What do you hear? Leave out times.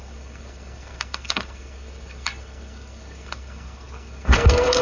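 Scattered faint clicks of a cat eating dry kibble from a feeder bowl.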